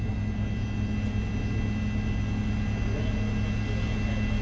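Steady drone of a news helicopter in flight, its engine and rotor heard from inside the cabin over the reporter's open microphone.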